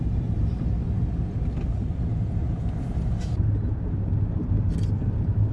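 Steady low road and engine rumble heard from inside a moving car, with two brief high hisses about three and a half and five seconds in.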